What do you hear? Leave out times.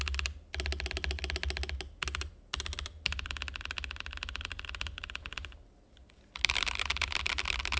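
Fast typing on a custom Ikki68 R2 mechanical keyboard with stock Boba U4T 'thocky' tactile switches, aluminium plate with silicone plate foam, and ABS keycaps. A few scattered clicks first.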